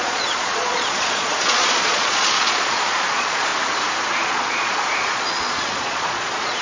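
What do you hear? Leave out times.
Steady rain falling on garden foliage, an even hiss, with a few faint bird chirps.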